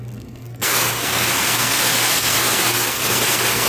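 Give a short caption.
Aluminium foil and plastic wrapping crinkling and rustling as they are pulled out and crumpled by hand.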